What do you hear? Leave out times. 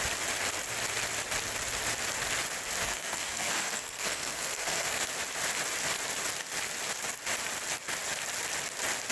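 Heavy rain falling on wet pavement and asphalt: a steady, dense hiss of drops splashing on the flooded surface.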